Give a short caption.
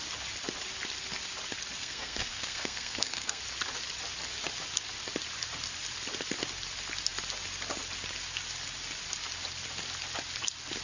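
Steady rain, an even hiss dotted with many separate drop taps.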